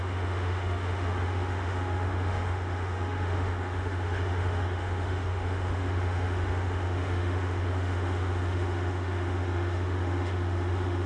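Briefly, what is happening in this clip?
John Deere 7020 four-wheel-drive tractor's turbocharged six-cylinder diesel running steadily under load while pulling a disk harrow, a steady low drone.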